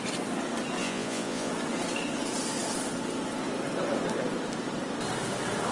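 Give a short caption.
Ramly burger patties wrapped in egg sizzling on a flat steel griddle, with a metal spatula scraping and tapping against the plate.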